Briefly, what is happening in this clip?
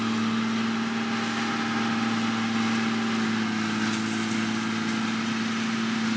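John Deere 6850 self-propelled forage harvester chopping maize.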